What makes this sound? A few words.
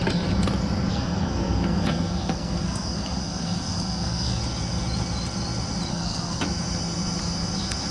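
motor hum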